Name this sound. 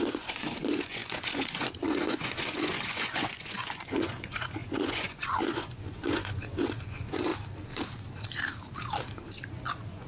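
ice chewing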